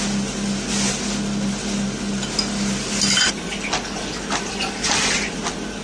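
Ceramic bowl of sliced mushrooms being handled: a cluster of clinks and knocks about halfway through, then the mushrooms tossed in the bowl with soft rustles and light knocks, and one sharp knock near the end. A steady low hum stops about halfway through.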